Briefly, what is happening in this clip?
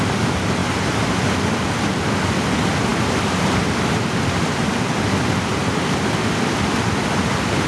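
Mountain creek cascading over boulders in a narrow rock gorge: loud, steady rushing of whitewater.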